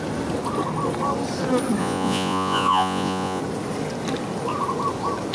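Birds calling, short repeated notes in small clusters about half a second in and again near the end. A brief falling squeak about two and a half seconds in is the loudest sound.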